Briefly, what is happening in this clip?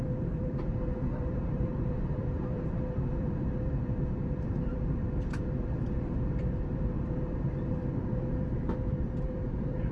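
Steady cabin noise inside an Airbus A321neo airliner descending on approach: the low drone of engines and airflow.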